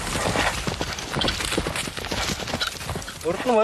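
A horse's hooves clip-clopping at a slow walk, in uneven steps. A man's voice comes in near the end.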